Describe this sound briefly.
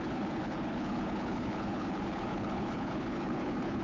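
Loud, steady running of a 1960 AJS 650 motorcycle's parallel-twin engine while the bike is being ridden.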